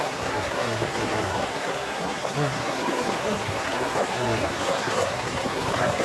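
River water flowing around people standing waist-deep in it: a steady, even rush.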